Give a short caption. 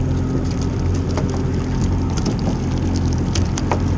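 Outboard motor of a small center-console fishing boat running at a steady speed, with water and wind rushing past and a few sharp knocks.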